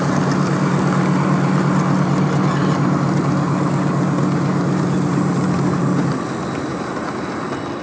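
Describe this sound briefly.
Model Class 37 diesel locomotive running along the track with its container train. A steady low drone with rolling noise grows louder as the locomotive approaches.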